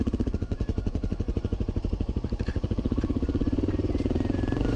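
Enduro motorcycle engine running at low revs with a distinct pulsing beat as the bike moves off along a dirt track, picking up revs about three seconds in.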